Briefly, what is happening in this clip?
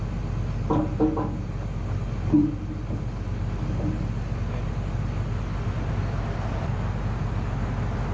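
John Deere excavator's diesel engine idling steadily.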